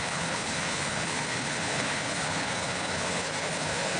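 Several pit bike engines running together at the start line, a steady dense engine noise in a large indoor hall.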